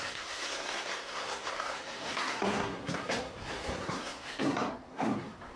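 Rustling and handling noise of things being moved about, with a few soft knocks around two and a half and four and a half seconds in, as items inside an open refrigerator are rummaged through.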